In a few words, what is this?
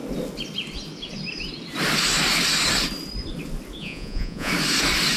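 fishing reel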